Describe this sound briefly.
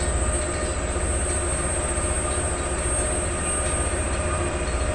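Vaporetto water bus's diesel engine running steadily under way, a constant low drone with a few steady tones over it, and water rushing along the hull.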